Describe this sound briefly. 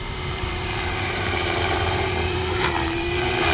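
Gaui Hurricane 425 electric RC helicopter in flight.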